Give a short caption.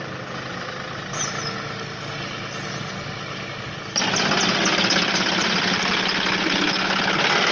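John Deere tractor's diesel engine running steadily as it pulls a single-disc plough through soil.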